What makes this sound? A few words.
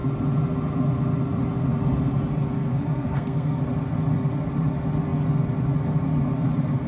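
motor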